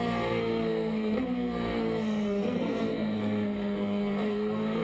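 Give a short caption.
Ferrari GT race car's V8 engine heard from inside the cockpit at speed on track. The revs repeatedly climb through the gears, drop quickly at each gear change and fall away under braking before rising again.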